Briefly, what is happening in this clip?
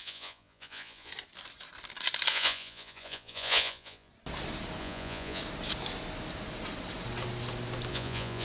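Iceberg lettuce leaves being torn apart by hand, a long irregular run of crisp crackling tears.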